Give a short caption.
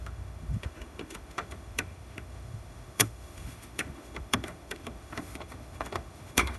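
Sharp plastic clicks and knocks as a Honda Civic license plate light housing is handled and pressed into its opening.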